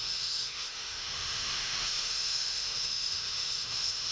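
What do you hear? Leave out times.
A steady, loud hissing noise with no distinct hammer blows.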